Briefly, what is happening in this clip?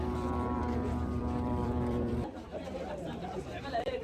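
A steady engine drone with people talking over it.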